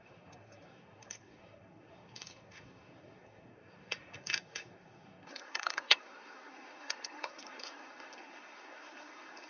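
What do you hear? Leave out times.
Scattered sharp clicks and taps of hard plastic being handled.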